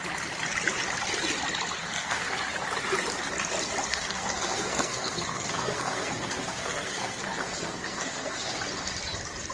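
Small waves lapping and trickling against a dock, stirred by the wake of a passing motorized kayak.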